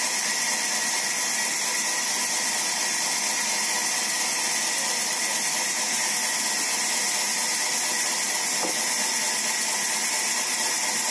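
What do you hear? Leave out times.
Sawmill band saw running steadily, a constant machine drone with a loud high-pitched hiss.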